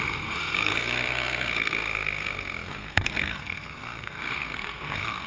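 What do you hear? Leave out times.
Dirt bike engine revving up and down over and over as it is ridden along a rough trail.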